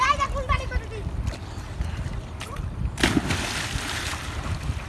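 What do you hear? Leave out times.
Children swimming in a river.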